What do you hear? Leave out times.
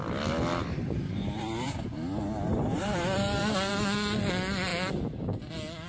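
Dirt bike engine revving as it is ridden over sand dunes, its pitch rising and falling again and again with the throttle, over wind noise on the microphone.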